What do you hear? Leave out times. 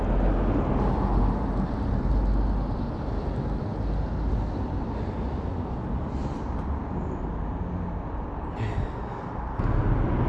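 Bicycle being ridden over a rough road surface: steady tyre and road rumble mixed with wind on the microphone.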